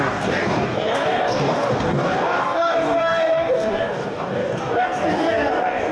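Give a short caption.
Floorball game in a large, echoing sports hall: players' voices calling and shouting across the court, with scattered sharp knocks of sticks hitting the plastic ball.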